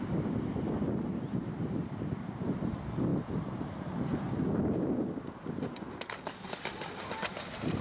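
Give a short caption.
Wind buffeting the microphone: a loud, gusting low rumble that surges and dips throughout.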